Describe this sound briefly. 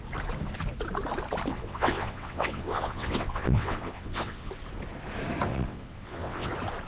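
Kayak paddling on calm water: paddle strokes splashing and dripping, with small scattered splashes.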